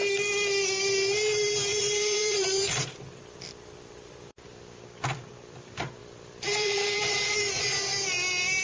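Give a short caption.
Canon ZR40 MiniDV camcorder tape-deck mechanism cycling under its own motor.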